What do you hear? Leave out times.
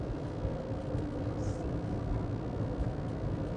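Steady road and engine noise heard inside a vehicle's cabin while driving, a low rumble with a faint steady hum.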